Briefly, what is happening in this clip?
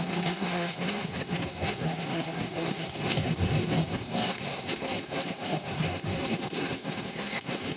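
Stick (SMAW) welding arc burning with a 7016 low-hydrogen electrode: a continuous dense crackle over a steady low hum.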